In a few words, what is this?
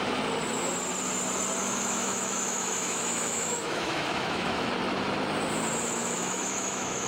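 backhoe engine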